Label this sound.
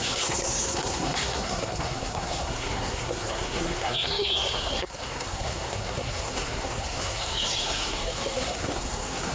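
bird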